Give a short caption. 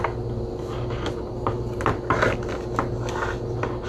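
Trading cards in rigid plastic top loaders being handled and set down on a wooden table: scattered light clicks, taps and rustles.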